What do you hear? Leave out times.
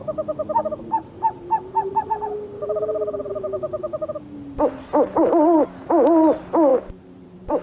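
Owls hooting and calling in a succession of different calls.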